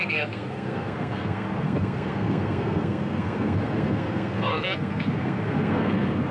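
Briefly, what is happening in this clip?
Steady drone of a World War II heavy bomber's piston engines, heard from inside the aircraft.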